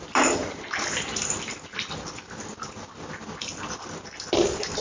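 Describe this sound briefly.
A spatula stirring soupy green-pea curry in a nonstick pan, with wet sloshing and dripping.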